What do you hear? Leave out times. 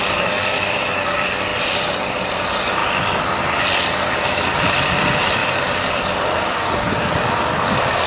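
Heavy diesel construction machinery, bulldozers working the pumped beach sand, running as a steady engine drone over an even hiss.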